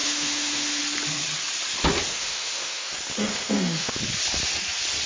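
Beef steaks sizzling as they fry in a nonstick skillet, a steady hiss, with a sharp knock about two seconds in.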